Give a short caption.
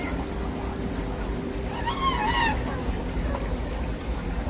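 Steady background hum and low rumble of an enclosed indoor fishing pond.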